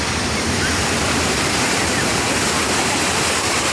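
Ocean surf breaking and washing up the beach: a steady, even rushing noise.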